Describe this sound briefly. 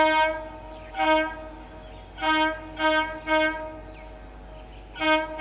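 Horn of an Indian Railways EMU electric train, sounded in repeated toots as a warning to monkeys on the track.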